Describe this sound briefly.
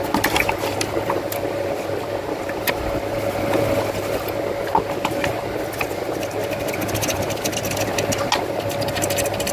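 Scattered small metallic clicks and taps from a hand screwdriver and small screws as the screws holding a satellite receiver's circuit board are taken out, over a steady low hum.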